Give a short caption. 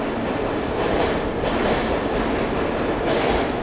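R46 subway train accelerating out of the station and passing close by: a rising motor whine as it pulls away.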